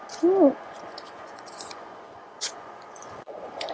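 A woman's short closed-mouth "mm" about half a second in, rising then falling in pitch, followed by faint mouth clicks from chewing a light, crisp cream-puff-like snack.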